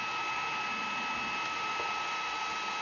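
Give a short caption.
Handheld hot-air blower running steadily on the mandolin's wooden top: a rush of air with a high steady whine.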